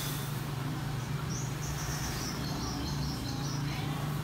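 Room tone with a steady low hum. From about one and a half seconds in, a short run of faint high chirps steps downward in pitch for about two seconds.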